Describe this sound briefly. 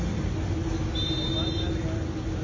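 Busy roadside ambience: steady road traffic noise with the chatter of people's voices around a street food stall.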